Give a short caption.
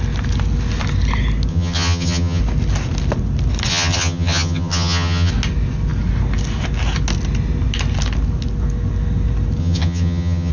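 Paper sandwich wrapper rustling and crinkling as hands handle a hoagie and pull the roll apart.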